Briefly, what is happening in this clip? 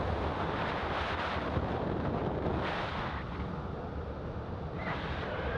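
Loud wind rush over the camera microphone during a fast speedriding descent under a small speed wing, with gusty surges and a wavering whistle now and then.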